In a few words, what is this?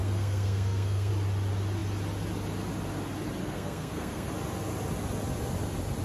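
car engine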